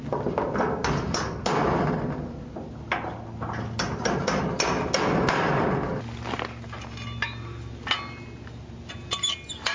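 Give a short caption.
Hammering and metal clanking: many sharp knocks, some in quick runs, against the steel-clad base of a chicken tractor while a metal chick lift is fitted to it. Between the runs there are stretches of scraping and handling noise.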